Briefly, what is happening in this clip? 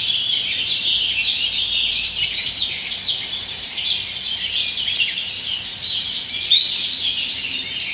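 Many birds chirping and calling at once in a dense, unbroken chorus of high-pitched chirps.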